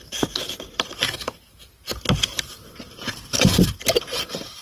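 Plastic clicks and scrapes as an evaporator temperature sensor is pushed into its port in the car's air-conditioning heater box, with a sharp click about two seconds in and a louder clatter toward the end.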